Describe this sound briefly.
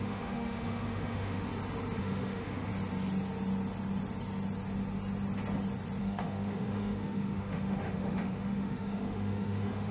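Hitachi hydraulic excavator's diesel engine running steadily under load as it digs and loads soil into a dump truck, with a few short knocks.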